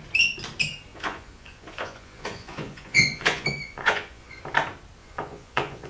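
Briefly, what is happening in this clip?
A wooden board being shifted and worked against its bar clamps on a workbench: a string of light knocks.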